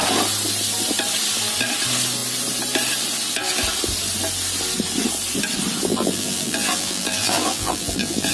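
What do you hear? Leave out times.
Chopped vegetables frying in oil in a large metal pot, with a steady hiss, while a perforated metal ladle stirs them and scrapes repeatedly against the pot.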